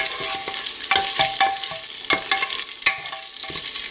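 Wooden spoon stirring spices in hot oil in a metal pressure cooker, knocking and scraping against the pot two or three times a second so that it rings briefly, over a light sizzle of the oil.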